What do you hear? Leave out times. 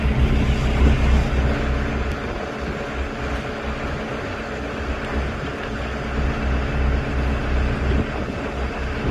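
An engine running steadily at low speed, with wind buffeting the microphone.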